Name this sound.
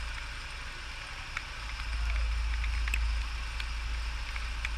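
kart engine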